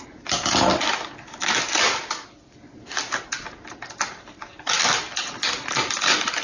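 Scissors snipping through a vacuum-sealed plastic snack bag in a few sharp cuts, then, after a short pause, the bag crinkling and crackling as it is pulled open by hand.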